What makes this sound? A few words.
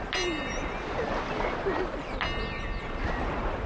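metal strike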